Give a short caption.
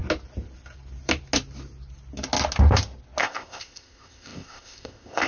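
Hard plastic chainsaw housing parts and a screwdriver being handled on a workbench: irregular clicks, taps and knocks.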